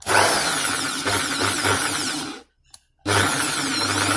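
Corded Foster impact drill run with no load in two bursts. It starts about a quarter second in and spins steadily for over two seconds, stops, then starts again about three seconds in.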